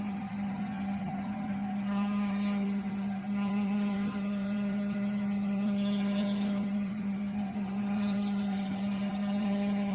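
Water-cooled high-frequency spindle of a CNC Shortcut 203 router running with a steady hum while its bit engraves lines into a wooden board. A rougher cutting noise comes and goes about four times as the bit moves through the wood.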